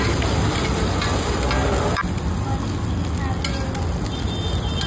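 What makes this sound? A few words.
frying food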